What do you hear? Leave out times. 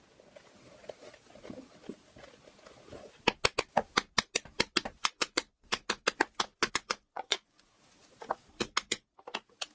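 Leather and thread rustling and scratching as a stitched leather pouch is handled and folded.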